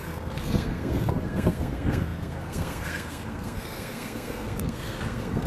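Wind buffeting the microphone in irregular gusts, strongest in the first half, over a faint low steady hum.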